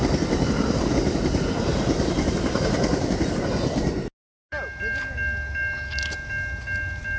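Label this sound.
train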